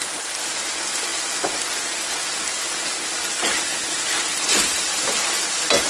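Chicken breast strips and onions sizzling steadily in a frying pan, with a wooden spatula scraping and knocking against the pan a few times in the second half.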